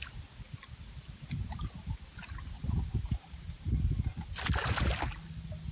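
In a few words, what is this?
fish splash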